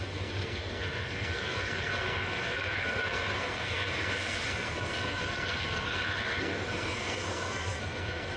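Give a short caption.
Freight train of covered grain hopper cars rolling past on a curve: a steady rumble from the wagons, with thin high wheel squeal coming and going and scattered clacks as the wheels cross the rail joints.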